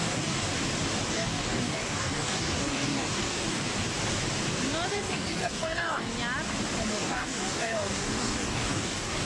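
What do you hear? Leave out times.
Small forest waterfall pouring into a pool and river: a loud, steady rush of falling water.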